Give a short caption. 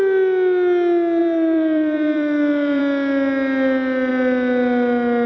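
Sentry 3V8-H outdoor warning siren sounding a short steady alert test.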